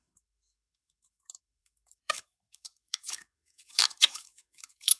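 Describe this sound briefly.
Glossy slime mixed with clay being squished and pulled by hand, making sticky crackling clicks and pops.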